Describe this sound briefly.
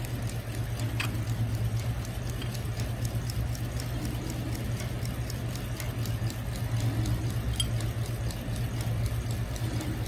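A 1957 Westclox Scotty pocket watch's pin-pallet movement ticking rapidly and evenly, with its case back open.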